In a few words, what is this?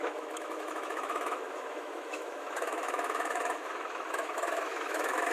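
diesel engine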